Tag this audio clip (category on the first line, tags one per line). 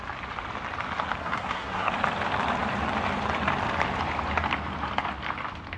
Sound effects > Vehicles
driving
electric
vehicle